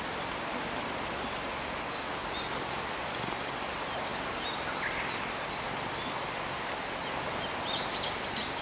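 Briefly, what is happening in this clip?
Open-air countryside ambience.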